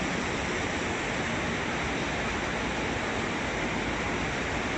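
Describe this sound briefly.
Steady, even machinery noise of a bank of graphite-ore flotation cells running, their motors turning and the slurry churning.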